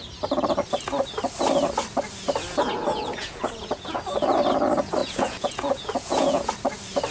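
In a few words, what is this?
chicken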